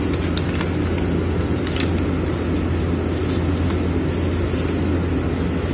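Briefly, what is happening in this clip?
Steady low mechanical hum of running HVAC plant machinery.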